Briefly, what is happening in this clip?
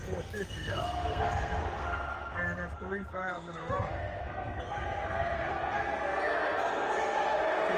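Basketball game in a gym: the ball bouncing on the hardwood court amid voices of players and onlookers, echoing in the large hall.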